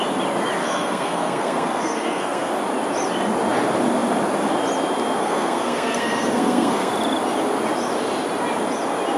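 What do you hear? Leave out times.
Outdoor ambience of many small bird calls and chirps scattered throughout, over a steady background hiss, with a steady high-pitched whine running underneath.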